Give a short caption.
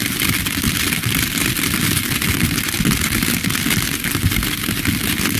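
Steady rain, heard as a dense, irregular patter of individual drops ticking on a hard surface.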